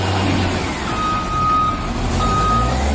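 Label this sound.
reach stacker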